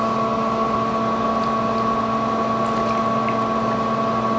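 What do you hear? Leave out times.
A steady machine hum in a small room, with faint gulps as a man chugs from a plastic bottle of malt liquor.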